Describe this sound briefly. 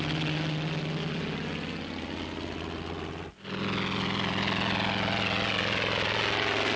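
A broad rushing noise.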